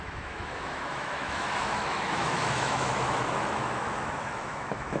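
Many fireworks going up at once: a rushing hiss that swells for about three seconds and then fades, with a couple of sharp cracks near the end.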